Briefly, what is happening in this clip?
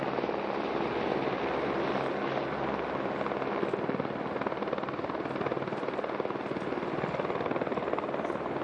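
Helicopter running steadily: a constant engine and rotor noise with a steady low hum underneath, unchanging in level.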